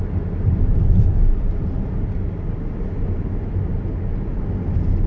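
Steady low rumble of a car driving along a road, heard from inside the cabin, swelling slightly about a second in.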